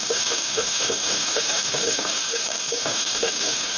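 Sliced onions and green chillies sizzling in hot oil in a non-stick pan, with a steady hiss, while a spatula stirs them, scraping and tapping against the pan several times a second.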